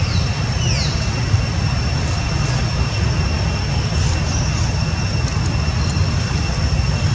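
Outdoor ambience: a steady low rumble with a thin, steady high-pitched whine over it. Two short falling whistles come in the first second or so.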